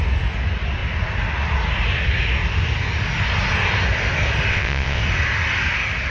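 Jet airliner's engines running on the runway: a rushing hiss that grows louder about two seconds in, over a steady low rumble.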